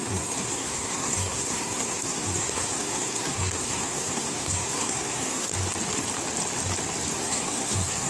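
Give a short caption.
Steady rain falling.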